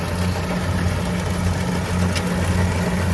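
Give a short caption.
Rice combine harvester's engine running steadily while harvesting, a loud, even drone.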